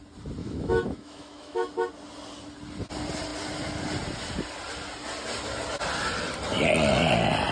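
A car horn sounds with one short toot about half a second in, then two quick toots a second later. A louder, noisier stretch follows near the end.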